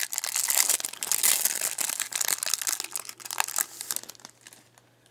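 Clear plastic wrapper of a trading-card pack crinkling as it is peeled off the cards and crumpled by hand, dying away about four and a half seconds in.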